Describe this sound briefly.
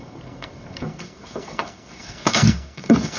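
Scattered knocks and clatters of kitchenware.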